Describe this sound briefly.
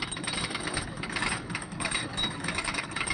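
Wooden roller coaster train of the Stampida clattering on its track: a rapid, even run of mechanical clicks.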